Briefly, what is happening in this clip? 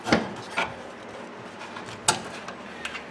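A microwave oven's replacement high-voltage transformer being handled and worked into place in the oven's sheet-metal base: irregular clunks, clicks and scraping, with several sharp knocks.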